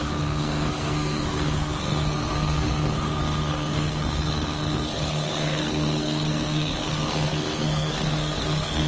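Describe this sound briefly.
Honda 125 single-cylinder four-stroke motorcycle engines running hard at a steady speed, heard from a moving motorcycle with air rushing past the microphone. The engine note holds one even pitch throughout.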